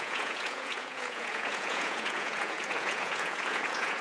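A large audience of school pupils applauding: sustained, dense clapping with no break.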